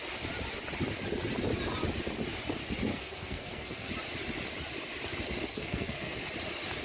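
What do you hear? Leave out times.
Wind buffeting the microphone in irregular low rumbles over a steady background hiss of open-air ambience.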